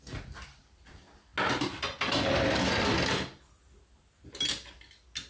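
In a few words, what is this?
dishwasher rack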